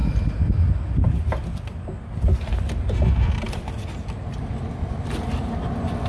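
Light clicks and knocks of hands working metal brake-line fittings into an ABS module, over a low steady rumble.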